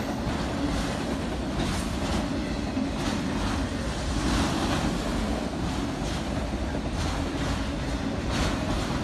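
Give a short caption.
Auto rack freight cars rolling past at speed: a steady, loud rumble with the wheels clacking irregularly over the rail joints.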